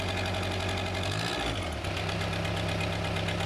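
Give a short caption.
Thomas skid steer's engine running steadily, its pitch dipping briefly a few times as the machine is worked and driven.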